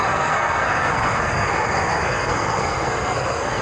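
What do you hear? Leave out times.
Boeing 777-300 airliner's twin jet engines on landing approach.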